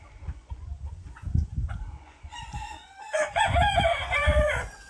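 A rooster crows once, a long drawn-out call of about two and a half seconds starting about halfway in, with hens clucking softly before it.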